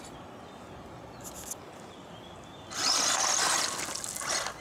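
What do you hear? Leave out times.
Wltoys 12428-B 1/12 RC crawler driving through a shallow rocky stream.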